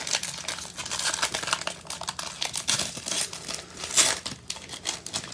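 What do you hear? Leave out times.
Wrapper of a 2021 Prizm baseball card cello pack crinkling and tearing as it is pulled open by hand.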